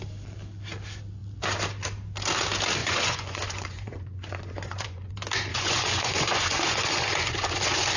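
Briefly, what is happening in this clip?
Plastic food packaging crinkling and rustling as it is handled.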